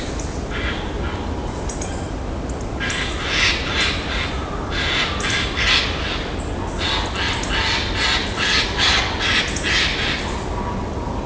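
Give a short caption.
Eurasian jay giving harsh, raspy calls in several runs of quick short notes, with pauses between the runs.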